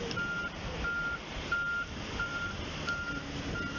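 Articulated dump truck's reversing alarm beeping steadily, a single high tone about three times every two seconds, over the steady low rush of surf and engine noise.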